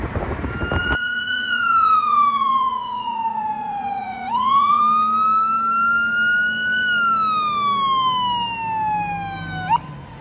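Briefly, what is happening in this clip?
Road and wind noise from inside a moving car.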